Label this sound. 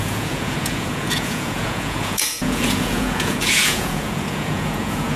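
screwdriver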